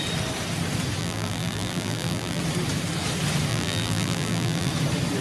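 Steady low rumble and hiss of outdoor background noise, with a few faint, short, high chirps.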